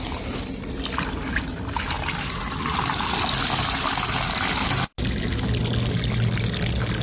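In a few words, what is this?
draining water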